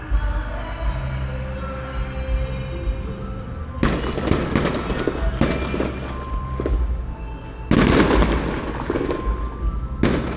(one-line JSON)
{"title": "Niaosong Rd., Shuilin Township, Yunlin County - Small village night", "date": "2018-05-07 20:59:00", "description": "Small village night, Traffic sound, temple fair, sound of fireworks\nBinaural recordings, Sony PCM D100+ Soundman OKM II", "latitude": "23.51", "longitude": "120.23", "altitude": "6", "timezone": "Asia/Taipei"}